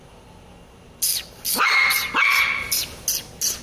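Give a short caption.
Shih Tzu puppy barking.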